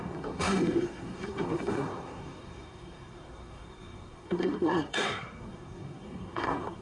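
Microwave oven door latched open with a click and a loud clunk about half a second in. Later a bowl of soup clatters and clinks against the glass turntable as it is lifted out, with a short ringing clink and one more knock near the end.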